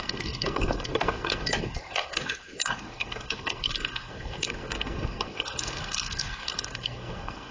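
Irregular light metallic clicks and clinks of hand work at a metal lathe: a chuck key turning in the three-jaw chuck and the tailstock center being brought up to the workpiece.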